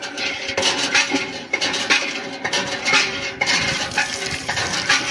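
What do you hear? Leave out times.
A thin stream of water from a miniature hand pump pouring and splashing into a water-filled plastic pot, with many small irregular clicks and splashes.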